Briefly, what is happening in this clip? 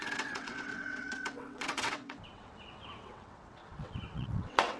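A rooster crowing in the background.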